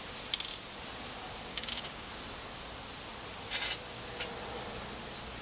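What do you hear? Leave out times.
An insect singing steadily on one high tone.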